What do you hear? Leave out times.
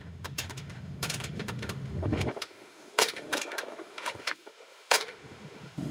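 Brass padlock and steel gate latch being handled: repeated metallic clicks, clinks and rattles as the padlock is unlocked, unhooked and hung back on and the latch handle is worked, over a low background rumble.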